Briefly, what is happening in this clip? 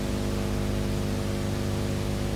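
Steady electrical hum with a stack of overtones over constant hiss: tape or transfer noise on a silent film's soundtrack, with no sound of the scene itself.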